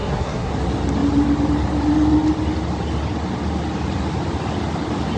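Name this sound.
thunder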